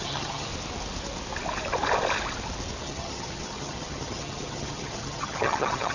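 A hooked salmon trout splashing at the surface close to the bank while being played on the line: two short bursts of splashing, about two seconds in and again near the end, over a steady low wind rumble.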